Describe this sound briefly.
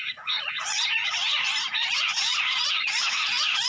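Bush quails calling: a dense run of rapid, high chirping whistles.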